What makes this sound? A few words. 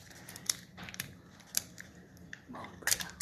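foil wrapper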